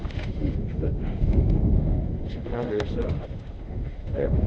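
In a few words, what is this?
wind noise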